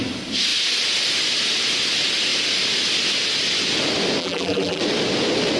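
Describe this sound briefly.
Soyuz-2.1b rocket's engines igniting and firing on the pad.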